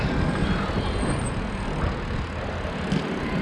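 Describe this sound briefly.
Wind rumbling on a GoPro's microphone during a bicycle ride, with road noise underneath.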